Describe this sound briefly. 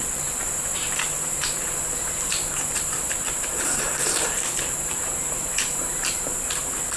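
Soft chewing and scattered mouth clicks of someone eating by hand, over a steady high-pitched background drone.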